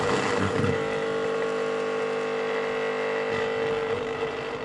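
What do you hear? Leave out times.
Breville personal blender's motor running loud under a steadily rising overvoltage.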